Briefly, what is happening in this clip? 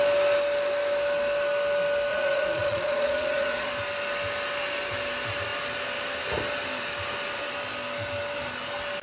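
Bissell Crosswave Pet Pro wet-dry vacuum and mop running, a steady motor whine over suction hiss.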